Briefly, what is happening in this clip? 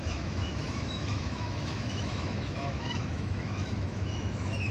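Norfolk Southern double-stack intermodal freight train passing at close range: a steady rumble and rattle of steel wheels on the rails, with scattered short high squeaks.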